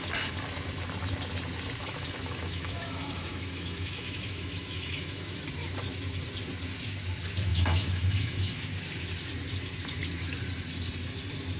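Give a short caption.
Hot oil sizzling steadily as puris deep-fry in a kadhai.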